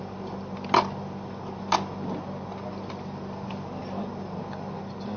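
Three sharp clicks about a second apart, the middle one loudest, as a smartphone's circuit board and small parts are handled and set down on a hard tabletop, over a steady low hum.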